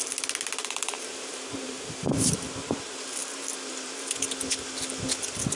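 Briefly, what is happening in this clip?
Scattered small clicks, taps and clinks of objects being handled.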